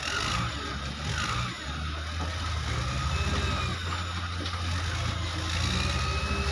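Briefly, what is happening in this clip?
Diesel engine of a wheeled log loader working under load, revving up and down as it lifts and carries a log.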